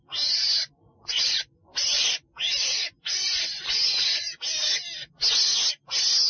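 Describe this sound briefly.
Repeated calls of the chồn đèn, a small weasel-like carnivore, as used for a hunters' lure recording.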